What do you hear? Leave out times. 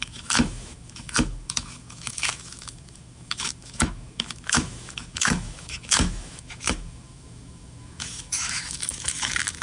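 Fingers squeezing and poking glossy slime in a bowl.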